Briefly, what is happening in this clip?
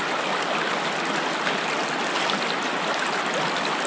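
Shallow river flowing over a stony bed: a steady, even rush of water.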